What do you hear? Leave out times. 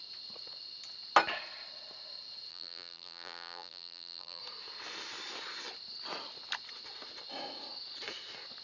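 Crickets chirring steadily in a high, even trill.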